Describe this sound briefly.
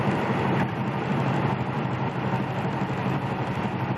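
Big-rig engine running at road speed with tyre and road noise, heard inside the truck's cab as a steady drone.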